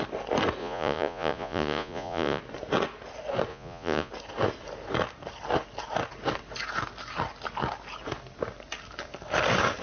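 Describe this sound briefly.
A person biting into and chewing blocks of frosty, powdery ice close to the microphone. It makes a dense, irregular run of crisp crunches that keeps going throughout.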